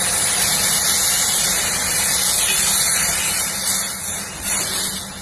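Water poured into a hot steel kadai of oil-fried masala, hissing and sizzling as it hits the hot oil; the hiss fades toward the end.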